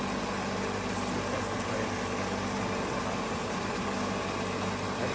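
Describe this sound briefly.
Electric-motor-driven peanut butter grinding mill running steadily: a continuous, even mechanical hum.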